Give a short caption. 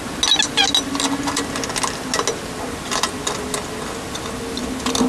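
A stainless-steel buckler dome is pressed down by hand onto aluminium vise jaw covers to shape its bends. It gives a run of light metallic clicks and ticks.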